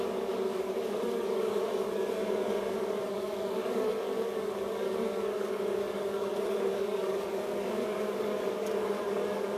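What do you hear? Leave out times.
Honeybee colony humming inside the hive: the steady, even buzz of many bees crowded on the comb.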